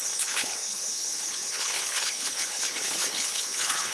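Steady high-pitched chorus of night insects trilling, with one sharp click about half a second in and a few fainter ticks after it.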